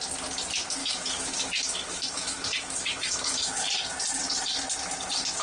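Shower running, its water spattering steadily with many small irregular splashes.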